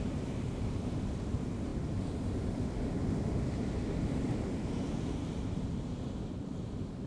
Bamburgh Lighthouse, The Wynding, Bamburgh, UK - incoming tide ...
incoming tide ... in the lee of a wall ... blowing a hooley ... lavalier mics clipped to a bag ...